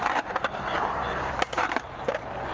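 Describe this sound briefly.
Skateboards on a concrete skatepark: urethane wheels rolling over the concrete, with repeated sharp pops and board-slap landings scattered through it.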